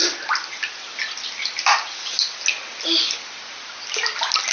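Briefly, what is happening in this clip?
Small splashes and drips of water in a shallow inflatable paddling pool, stirred by a toddler's hands and body.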